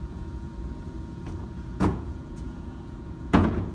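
A wheeled plastic trash cart rolled along a hard floor with a steady low rumble, and two knocks about a second and a half apart, the second louder.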